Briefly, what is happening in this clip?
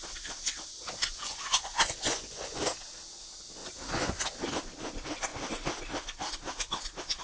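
Potato chips crunching as they are bitten and chewed: a dense, irregular run of crisp cracks, thicker in a few spells.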